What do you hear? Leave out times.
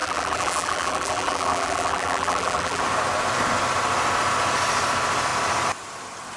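Truck engine running, heard from inside the cab while driving.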